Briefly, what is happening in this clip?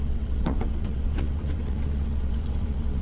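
Heavy truck diesel engine idling steadily, a constant low rumble, with a few sharp clicks from hands working in the engine bay.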